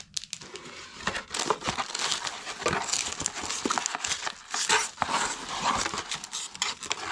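Plastic packaging crinkling and rustling as items are handled and rummaged through in a cardboard box, with many small crackles throughout.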